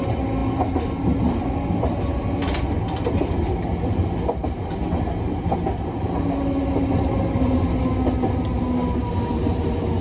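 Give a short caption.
Hiroshima Electric Railway 1900-series tram, a former Kyoto city tram, running, heard from on board. The wheels on the rails make a steady rumble, a whine glides up and down with the changing speed, and there are a few sharp clicks.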